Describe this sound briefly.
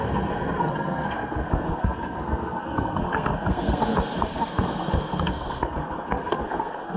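Underwater scuba breathing.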